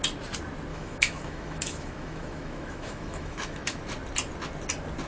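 Close-miked eating sounds: soft, irregular clicks, a few a second, of chopsticks picking at food on a plate and of wet chewing, over a low room hum.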